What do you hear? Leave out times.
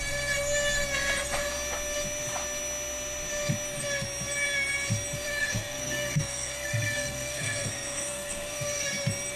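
Handheld electric rotary engraving tool whining steadily while its fine bit carves into a quartz stone, with light irregular ticks.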